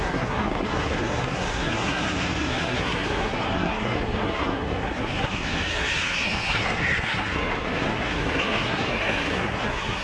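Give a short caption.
Go-kart running at racing speed, heard from the driver's helmet with steady wind noise on the microphone, and brief tyre squeals now and then through the corners.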